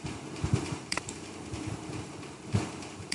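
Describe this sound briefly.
Computer mouse clicking.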